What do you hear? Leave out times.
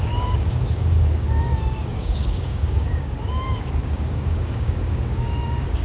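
Monkeys crying.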